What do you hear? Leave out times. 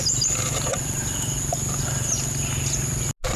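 Plastic water-bottle shrimp trap being handled: a few light clicks over a faint steady high tone.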